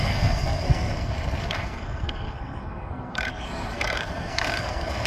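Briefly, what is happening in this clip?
Battery-powered RC car running flat out across asphalt, its electric motor whine and tyre noise thinning out as it moves away.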